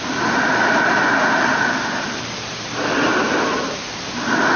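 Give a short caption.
A woman's slow, soft, audible breathing.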